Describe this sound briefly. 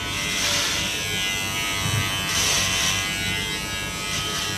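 Electric hair clippers buzzing while cutting hair.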